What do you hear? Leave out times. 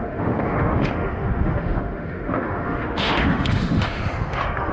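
Surf breaking and water splashing against a fishing kayak as it is paddled out through the waves, with wind rumbling on the microphone. Several sharper splashes stand out over the steady wash.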